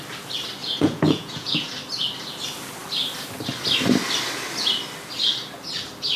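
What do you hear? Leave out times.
Beer bottles and glasses knocking and clinking on a table.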